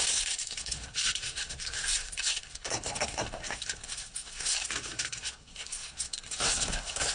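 A bunch of keys jangling on a ring as the ignition key is put in, with scattered small metallic clinks that are thickest about half a second in and again near the end.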